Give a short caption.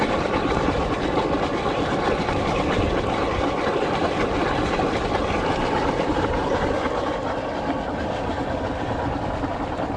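Steam hissing and rushing steadily out of sulfur-crusted volcanic fumaroles.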